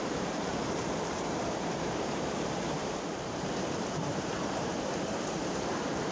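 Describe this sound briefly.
Heavy tropical rain pouring down steadily, a dense, even hiss with no let-up.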